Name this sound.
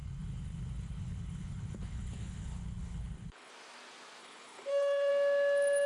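level crossing alarm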